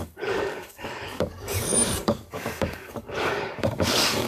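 Scattered knocks and clunks of wood with rustling, from the large wooden plank boat and loose boards being handled and shifted.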